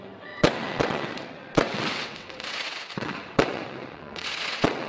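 Aerial fireworks going off overhead: sharp bangs every second or so, with crackling between them.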